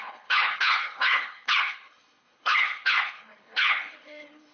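A small puppy yapping at a TV remote: about eight short, high-pitched barks in two quick runs, with a brief pause a little after two seconds in.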